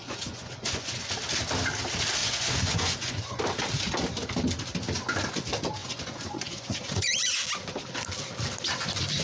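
Seven-week-old Labrador retriever puppies playing, with short yips and whines among scattered clicks and knocks on a tiled floor.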